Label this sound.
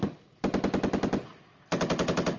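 machine gun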